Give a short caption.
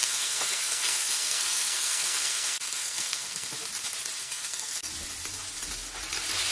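Shredded chicken, shimeji mushrooms and green onion sizzling steadily in a frying pan.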